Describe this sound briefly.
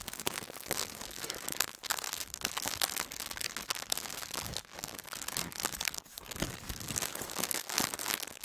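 Thin plastic packaging crinkled and squeezed in the hands close to a microphone.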